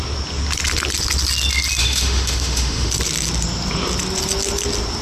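Rustling, crackling handling noise with clusters of small clicks, busiest from about a half to three and a half seconds in, over a faint steady low rumble.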